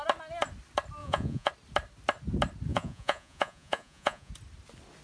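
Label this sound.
knife chopping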